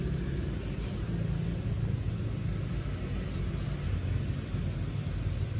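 Steady low rumble under an even hiss, with no distinct events.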